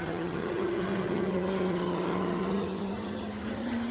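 Martini Racing Porsche 935 race car's turbocharged flat-six pulling under acceleration, its note climbing slowly and steadily through one long gear, with a thin high whine rising alongside it.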